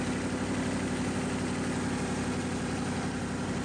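Old Ford truck's engine idling steadily, just after being started.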